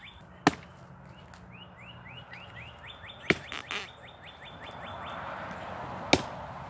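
A hand axe chopping into a rotted log: three sharp single blows a few seconds apart, with a couple of lighter knocks just after the second. A rapid series of short, high rising chirps goes on behind the first half.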